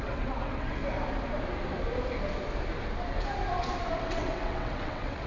Taoyuan International Airport, Taiwan - At the airport hall
At the airport hall